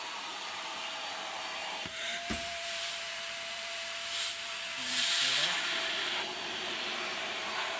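Vacuum cleaner running steadily with a constant motor whine, its hose sucking oven-softened plexiglass down over the eye form to pull it into a concave lens. A single sharp knock about two and a half seconds in.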